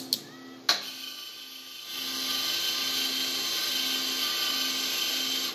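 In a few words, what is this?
conveyor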